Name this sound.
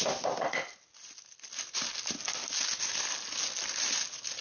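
plastic bag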